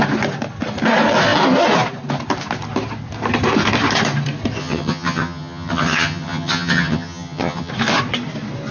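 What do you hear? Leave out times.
Hands handling a clear vinyl zippered pouch of plastic doll toys. The vinyl crinkles, the zipper opens, and plastic pieces click and knock together in irregular bursts.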